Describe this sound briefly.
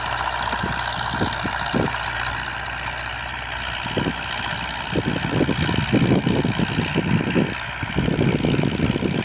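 Tracked tractor's engine running steadily under load while it drives a rotary tiller through dry soil, with an uneven low rumble surging and easing underneath.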